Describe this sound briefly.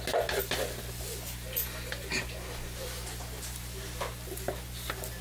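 Silicone spatula scraping and tapping soap batter out of a plastic pitcher onto a loaf mold: scattered light knocks and scrapes over a steady low hum.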